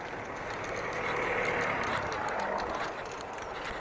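Riding noise from a bicycle on the road: tyres and wind rushing on the microphone, swelling into a louder, brighter rush about a second in and easing back after about three seconds.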